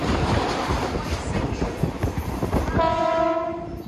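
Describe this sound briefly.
Suburban electric local train running, a steady rumble and rattle of wheels on track.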